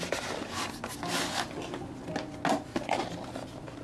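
Cardboard phone box being handled and opened: irregular rustling and scraping of card against card and skin, with a few sharper clicks and snaps, the loudest about three seconds in.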